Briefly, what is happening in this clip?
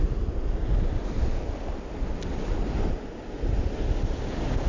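Ocean surf breaking and washing in around the feet, with heavy wind buffeting the microphone.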